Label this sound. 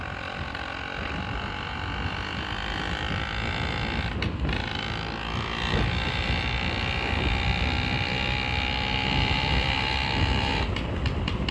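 engine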